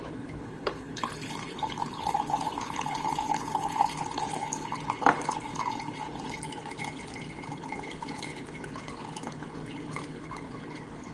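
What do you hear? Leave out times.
Hot water trickling and dripping from a Sunbeam hot water maker's spout into a mug held against its dispensing lever.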